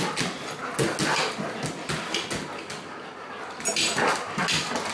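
Two Weimaraners playing tug of war: faint dog whimpers over many quick clicks and scuffs of claws on a hardwood floor, with a louder, noisier burst about three and a half seconds in.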